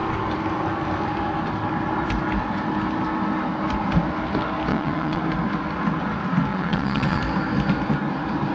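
HO-scale model train running along the track: a steady mechanical hum with scattered sharp clicks of wheels over rail joints.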